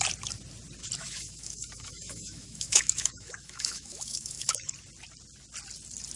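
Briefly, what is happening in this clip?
Water dripping and trickling around a canoe.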